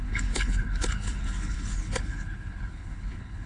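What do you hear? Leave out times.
Mallard drake foraging with its bill in dry leaves and soil: leaf rustling with about a dozen sharp, irregularly spaced clicks.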